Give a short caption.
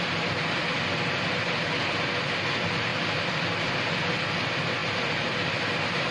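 Steady rain falling on wet brick paving, a continuous even hiss with no separate drips or breaks.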